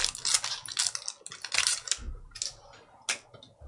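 Wrapper of an NBA Hoops basketball card pack crinkling as it is torn open by hand: a quick run of sharp rustles and crackles that stops shortly before the end.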